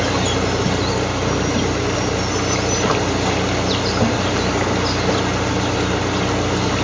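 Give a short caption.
A steady low mechanical hum under an even wash of water noise, with a few faint ticks.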